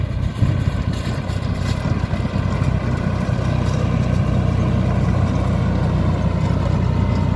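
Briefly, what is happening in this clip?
Fendt 209P tractor engine running steadily under load.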